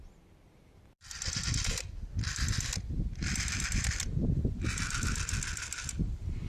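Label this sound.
toy gun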